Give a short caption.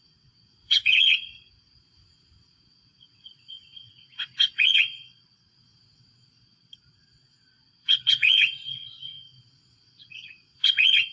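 A songbird perched in a tree calling.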